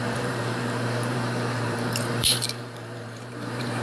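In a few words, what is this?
locket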